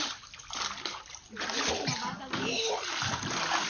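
Water splashing in a hot spring pool, with people's voices in the background.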